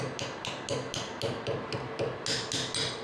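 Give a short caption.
Hammer tapping a copper sheet over a steel rod clamped in a vise, folding the copper around the rod.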